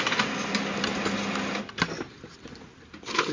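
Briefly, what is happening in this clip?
HP DeskJet 2130 all-in-one printer starting a copy job.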